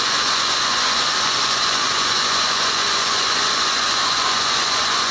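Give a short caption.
Log band saw mill running and sawing a teak log, a loud steady whine with a low hum underneath.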